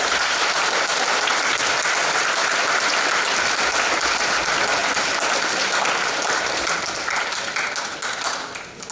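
An auditorium audience applauding: the clapping starts abruptly, holds steady, then thins out to scattered claps near the end.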